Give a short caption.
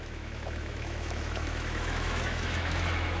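A motorhome driving by.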